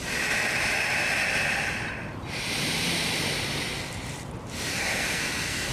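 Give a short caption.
Slow, deep, audible breathing held in downward-facing dog.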